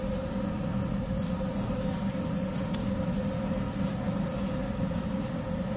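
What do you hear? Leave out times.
A steady mechanical hum with a constant low drone runs under a faint hiss of jilapi frying in a wide pan of hot oil. A few light clicks sound now and then.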